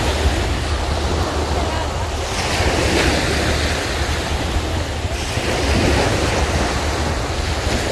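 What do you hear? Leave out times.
Sea waves breaking and washing up a beach, swelling in and easing off, with a steady low rumble of wind on the microphone.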